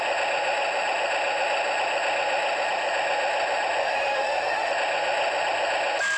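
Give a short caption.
Radio-controlled Huina wheel loader running, a steady mechanical whine from its drive.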